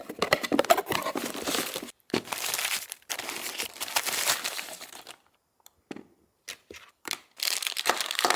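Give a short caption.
Unboxing noise.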